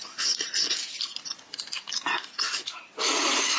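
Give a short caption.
Close-up chewing and wet mouth sounds of a person eating beef bone marrow, with many short smacks and clicks.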